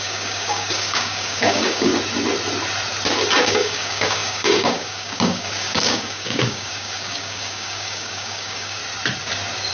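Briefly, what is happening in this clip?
Plastic food container being opened and handled: a scatter of light clicks and knocks from the lid and container.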